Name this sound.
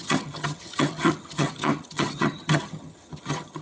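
knife chopping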